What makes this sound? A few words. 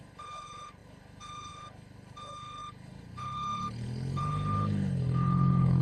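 vehicle beeper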